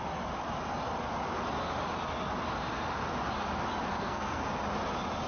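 MTR Kwun Tong Line electric train running past: a steady rumble and hiss of the train on the track, mixed with city traffic noise.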